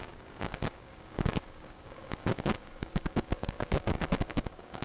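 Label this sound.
radio static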